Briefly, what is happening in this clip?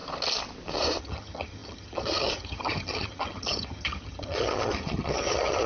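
A person slurping up instant ramen noodles from chopsticks, with chewing in between.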